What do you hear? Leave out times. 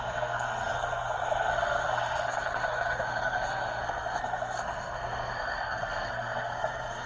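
Helicopter's engine and rotor running steadily on the ground, a constant rushing noise over a low hum, during a ground-resonance test with one rotor blade off balance.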